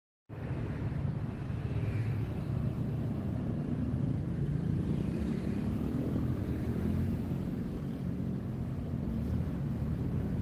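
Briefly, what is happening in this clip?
Road traffic: cars and motorcycles passing under a steady low rumble.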